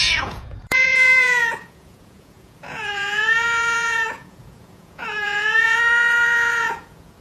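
Domestic cat meowing three times, each meow long and drawn out, the last one the longest.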